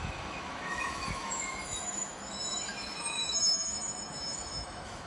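Two coupled Class 153 diesel railcars running slowly into the platform with a rumble, and a high-pitched squeal of several tones rising to its loudest about three and a half seconds in as the train slows to a stop.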